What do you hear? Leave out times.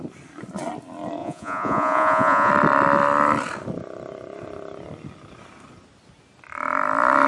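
Lions growling while attacking an African buffalo, mixed with the buffalo's bellowing distress calls.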